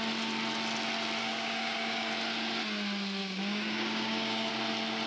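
Electric mixer grinder (mixie) running loud and steady, dry-grinding roasted whole spices into powder for garam masala. The motor's pitch dips briefly about two and a half seconds in, then recovers.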